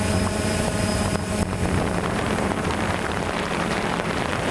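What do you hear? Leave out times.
DJI Phantom quadcopter's electric motors and propellers humming steadily, picked up by a camera mounted on the drone.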